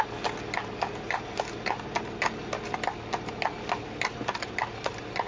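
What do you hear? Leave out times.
Hoofbeats of a ridden Irish cob gelding.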